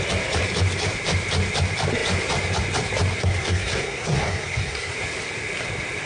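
Felting needle jabbing repeatedly into wool: faint, even jabs about four a second, ending with one sharper jab about four seconds in.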